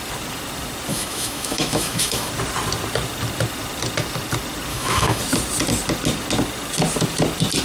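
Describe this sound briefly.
Light clicks and knocks of a Power Action CJS-20 jigsaw's metal base plate being slid and tilted against the tool body by hand.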